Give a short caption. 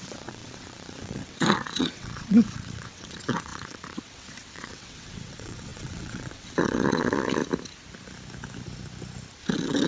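A cream British longhair cat purring steadily at close range.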